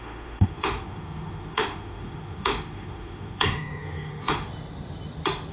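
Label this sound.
cat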